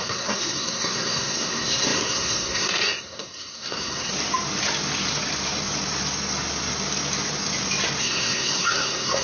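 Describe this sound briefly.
Dishes being washed in a kitchen sink: a tap runs while plates, pots and lids are handled, with several sharp clinks and clatters as they knock together and are set down.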